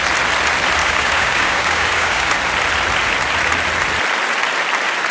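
Applause, steady clapping from many hands, with a low rumble underneath that stops about three and a half seconds in.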